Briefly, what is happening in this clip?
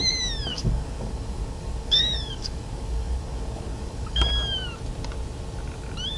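Three-week-old cream Maine Coon kitten mewing.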